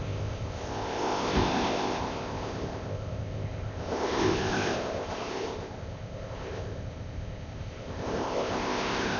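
Snowboard sliding and turning on an indoor revolving slope simulator: a rushing scrape that swells and fades three times as the board edges through turns, over a steady low rumble.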